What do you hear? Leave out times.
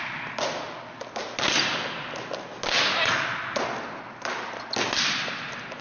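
Volleyballs being struck in a gym.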